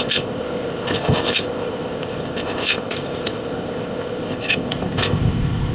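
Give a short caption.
Kitchen knife chopping cheese into cubes on a plastic cutting board.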